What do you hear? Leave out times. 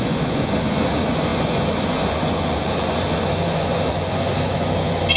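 Small airplane's engine and propeller drone heard from inside the cabin on final approach to landing, steady throughout.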